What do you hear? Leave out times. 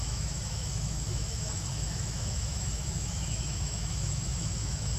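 Insects droning steadily at a high pitch over a low rumble.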